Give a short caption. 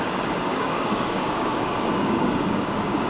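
Steady airport-apron noise: the continuous rumble and hiss of jet aircraft noise on the tarmac, with no distinct events.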